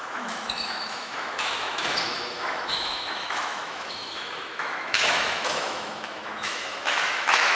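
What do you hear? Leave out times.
Table tennis rally: a plastic ball clicking sharply off bats and the table in quick irregular succession, with a few short high squeaks among the hits.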